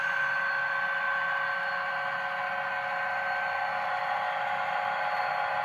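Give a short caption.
HO-scale model Union Pacific diesel locomotives' sound decoders playing diesel engine sound at full throttle (notch 8) through small onboard speakers: a steady, thin engine drone with no deep bass, swelling slightly as the units pass.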